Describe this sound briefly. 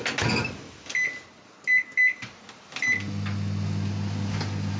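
A kitchen oven's door closing with a couple of clunks, a series of short keypad beeps as it is set.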